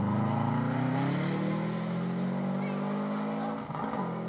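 Subaru Impreza WRX STi rally car's turbocharged flat-four engine accelerating hard away, its note rising over the first couple of seconds, with a short break about four seconds in at an upshift before it pulls on again.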